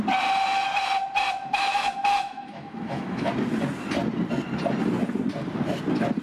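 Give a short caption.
GWR pannier tank steam locomotive No. 1369 running with a train of goods wagons: a steady, loud train noise.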